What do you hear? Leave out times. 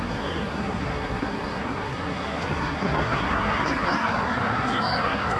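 Small birds chirping, many short high calls scattered throughout, over a steady rumbling hiss.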